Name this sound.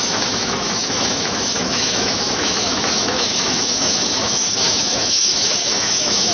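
steam locomotive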